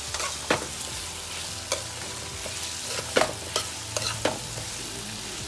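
Onion, tomato and ginger sizzling in hot oil in a stainless steel pan, stirred with a metal spoon that clinks and scrapes against the pan at irregular intervals over a steady frying hiss.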